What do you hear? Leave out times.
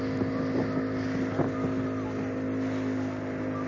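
Speedboat's outboard motor running steadily at speed, with water and wind rushing past.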